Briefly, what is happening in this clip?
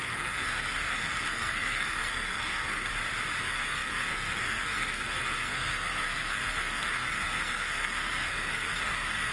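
Steady rushing airflow noise of a Pipistrel Virus Short Wing light aircraft in cruise, heard through a wing-mounted camera as an even hiss that never changes.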